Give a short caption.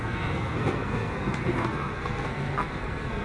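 Steady, even background din of a busy indoor play area, heaviest in the low end, with a few faint clicks.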